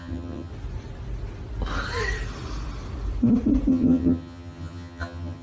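Cat-and-dog standoff: a short hiss with a falling yowl from the cat about one and a half seconds in, then a brief pulsing low growl about a second and a half later.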